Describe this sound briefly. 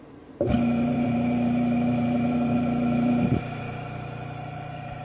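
Single-phase induction motor with a centrifugal start switch being switched on.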